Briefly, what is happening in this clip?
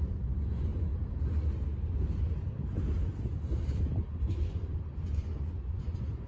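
Slow freight train's cars, covered hoppers and tank cars, rolling past on steel wheels: a steady low rumble on the rails.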